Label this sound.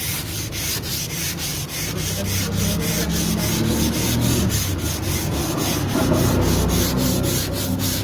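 sandpaper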